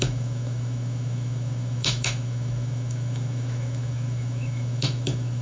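Small tactile push button on a breadboard clicking as it is pressed and released, three times, each press a pair of sharp clicks about a fifth of a second apart, over a faint steady low hum.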